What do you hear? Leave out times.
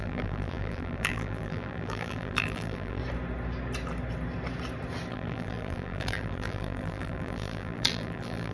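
Close-up eating sounds from a person eating shrimp and broccoli with a plastic fork.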